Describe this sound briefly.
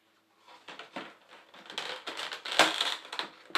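Large plastic Beyblade stadium being handled and pressed together: plastic parts scraping and creaking.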